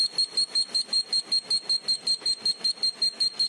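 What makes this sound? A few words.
lathe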